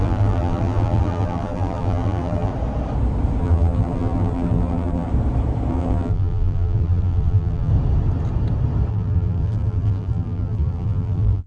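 Steady rumble of a vehicle on the move, road and engine noise heaviest at the low end. It shifts abruptly twice, about three and six seconds in, and cuts off suddenly near the end.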